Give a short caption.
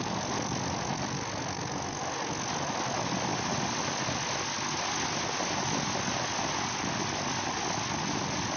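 Yamaha dirt bike engine running steadily while the bike is ridden along a road, mixed with wind rushing over the microphone.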